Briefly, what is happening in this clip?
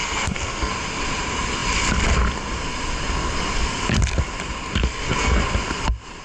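Big-water whitewater rapids rushing loudly around a kayak, heard up close from a helmet camera, with sudden splashes as waves break over the boat and the paddle several times.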